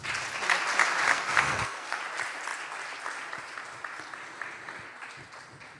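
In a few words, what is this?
applause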